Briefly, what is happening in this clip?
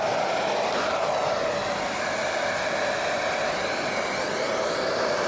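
Hair dryer running steadily, blowing wet acrylic paint across a canvas.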